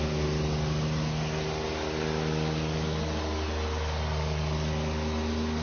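Diesel engines of two tractors, an Eicher 557 and a New Holland 3630, held at full throttle under heavy load as they pull against each other in a tug-of-war: a loud, steady engine drone.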